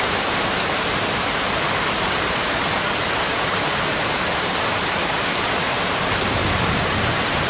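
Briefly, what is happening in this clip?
Steady rain falling, an even hiss.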